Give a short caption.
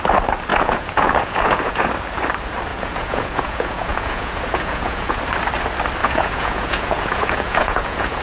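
Surface noise of a worn 1940 optical film soundtrack: steady hiss over a low hum.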